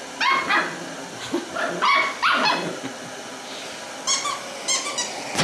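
Puppy barking: about six sharp barks in the first half, then a few softer, higher yips, with a single knock near the end.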